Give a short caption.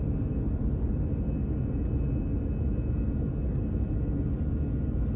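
Airbus A320's CFM56 jet engines at high takeoff thrust, heard inside the cabin: a loud, steady rush with a held high whine and a low hum.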